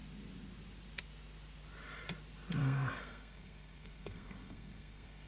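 Metal lock picks clicking against a Fontaine pump lock as it is picked back to its original position: a few sharp separate clicks, the loudest about two seconds in, with a short rustle of handling around it.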